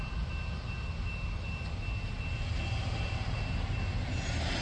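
Freight train's open hopper cars rolling away along the track: a steady low rumble with a thin, steady high whine over it, swelling slightly near the end.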